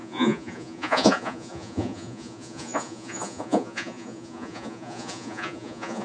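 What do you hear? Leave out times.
Scattered light clicks and knocks of LED flood light fixtures and their power cords being handled and adjusted.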